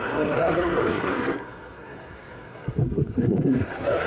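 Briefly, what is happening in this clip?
Snowmobile engine revving as the sled climbs through deep powder, its pitch rising and falling.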